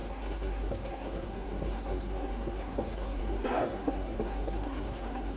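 Felt-tip permanent marker writing on paper: faint, scratchy pen strokes with small ticks, and one brief louder note a little before four seconds in.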